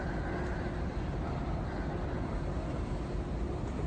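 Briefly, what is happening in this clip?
Steady low rumble of a metro station's background noise, with a faint steady hum and no distinct events.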